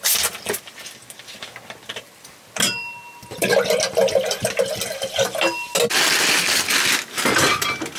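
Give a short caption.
Aluminium kettle and pots handled on a wood-burning stove.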